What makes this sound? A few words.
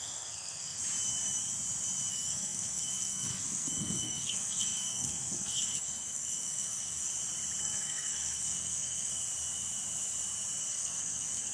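birds and insects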